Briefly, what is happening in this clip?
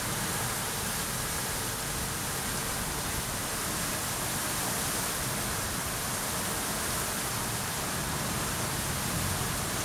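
Torrential rain pouring down in strong wind gusts: a steady, dense hiss with an uneven low rumble underneath.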